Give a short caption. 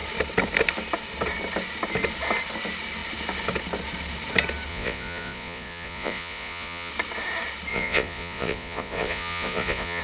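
Flight variometer beeping in short tones whose pitch steps with the rate of climb.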